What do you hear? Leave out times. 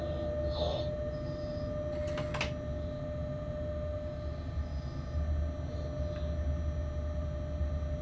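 Locomotive cab interior while running light at low speed: a steady low rumble with a constant whine, broken by sharp clicks and knocks from the wheels passing over rail joints and points, and a few brief high squeaks.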